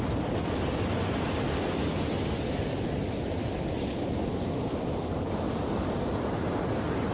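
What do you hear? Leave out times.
Ocean surf: waves breaking and washing up a beach in a continuous rush.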